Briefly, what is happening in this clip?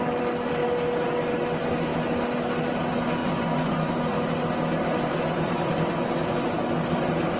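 Claas Jaguar 950 forage harvester working at full load, chopping corn and blowing it into a forage wagon. It makes a loud, steady machine drone with a constant whine over the rush of the chopped crop, while a tractor runs alongside.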